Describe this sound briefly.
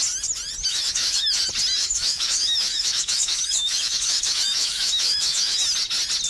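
Dense, nonstop chorus of many overlapping sooty-headed bulbuls (kutilang) chattering and squealing, a noisy, agitated-sounding bird-luring (pikat) recording.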